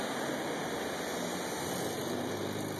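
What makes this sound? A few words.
vehicle engine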